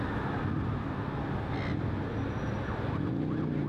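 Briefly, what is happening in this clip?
Alstom Citadis C-class tram standing at a stop, with a steady background din and faint steady high-pitched tones.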